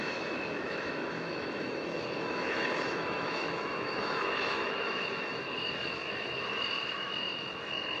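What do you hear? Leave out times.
The twin Rolls-Royce Dart turboprop engines of a YS-11 running as the aircraft slows after landing and taxis, with a steady high-pitched whine.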